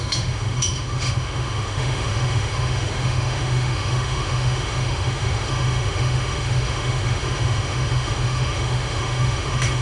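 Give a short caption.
Light clicks and taps of kitchen utensils.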